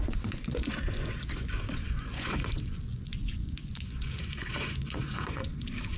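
Handling knocks and clicks as a boat's pull-out transom shower head and its hose are drawn from the deck fitting, the two loudest about half a second and half a second in, then smaller scattered clicks over a low steady rumble.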